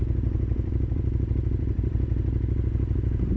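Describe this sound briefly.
KTM motorcycle engine idling steadily.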